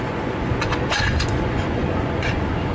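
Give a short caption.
Small metal grill parts and a plastic bag handled in a plastic storage tub: scattered light knocks and clicks of metal against plastic, with rustling, over a steady low background rumble.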